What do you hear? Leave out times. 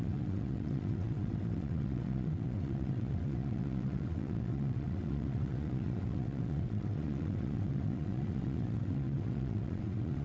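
Steady low rumble of engine and airflow noise inside a jet airliner's cabin, in flight shortly after takeoff, with a faint steady hum above it.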